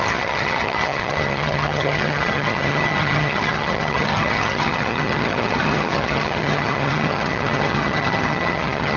Lindenpl., Bad Berka, Deutschland - River through the city in Spring
A binaural recording.
Headphones recommended for best listening experience.
Anthropophonic phenomena can be observed layered within the space as the river keeps flowing. A few bird life can also be monitored.
Recording technology: Soundman OKM, Zoom F4.
Thüringen, Deutschland